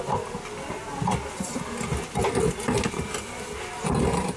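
Adjustable wrench working the nut of a homemade puller to draw the impeller off a monoblock water pump's shaft: irregular metal clicks and knocks, with a cluster of them near the end.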